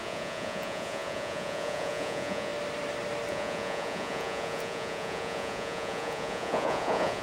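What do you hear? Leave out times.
Inside a Kintetsu 1230 series electric train running at speed: a steady rumble and hiss of wheels on rail with a couple of steady humming tones, broken by a few brief louder clatters.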